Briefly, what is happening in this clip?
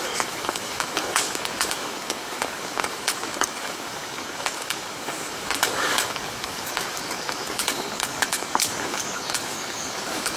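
Small campfire of split sticks crackling, with irregular sharp pops and snaps over a faint steady hiss.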